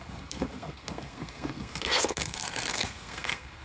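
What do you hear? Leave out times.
Close-up handling of a paper sticker sheet: several stretches of rustling and peeling as stickers come off their backing, with scattered small clicks and taps of fingers and fingernails on the little plastic toy refrigerator.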